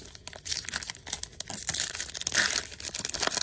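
Foil wrapper of a Topps baseball card pack crinkling as it is torn open, a dense crackle of short crinkles starting about a second in and running until just before the end.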